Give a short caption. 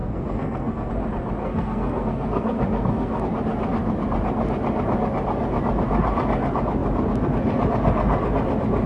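Passenger train running along the track: steady rumble and clatter of the coach wheels on the rails.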